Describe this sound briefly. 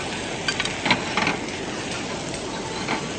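Food strips sizzling in a pan over a gas camping stove, with metal tongs clicking and scraping against the pan several times as the pieces are turned.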